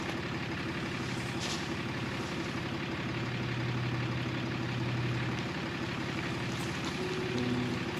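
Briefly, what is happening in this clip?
Pickup truck engine idling steadily under a hiss of outdoor air, with a few brief faint rustles or scrapes.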